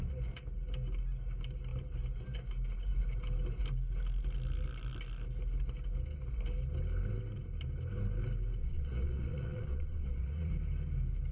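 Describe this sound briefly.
Trailmaster 150 go-kart's engine running and changing speed as the kart drives over rough dirt, with scattered knocks and rattles from the bumps.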